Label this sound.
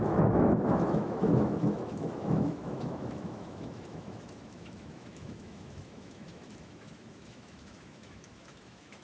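thunder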